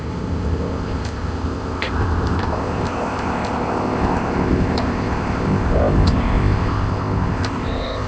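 City street traffic, with a vehicle passing that is loudest about six to seven seconds in, and indistinct voices nearby.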